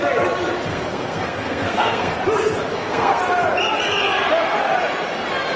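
Many people talking at once in a large, echoing sports hall, with a laugh at the start and occasional dull thuds.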